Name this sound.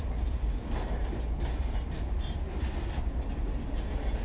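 freight train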